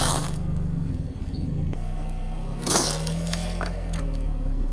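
A car tyre rolling over a drinks carton, crushing it and bursting it open, with several sharp crackles about three seconds in. The car's engine hums low and steady underneath, and a crunch from the tyre crushing something dies away in the first half second.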